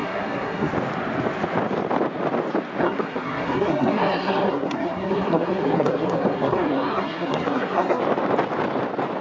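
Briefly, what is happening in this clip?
Distant voices of soccer players and sideline spectators calling out across an outdoor pitch, over a steady rush of wind on the microphone.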